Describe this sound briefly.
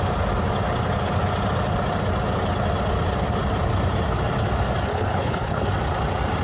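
Freightliner Columbia truck tractor's diesel engine idling steadily.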